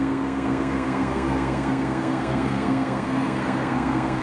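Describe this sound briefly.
Class 170 Turbostar diesel multiple unit pulling away under power, its underfloor diesel engines giving a steady drone.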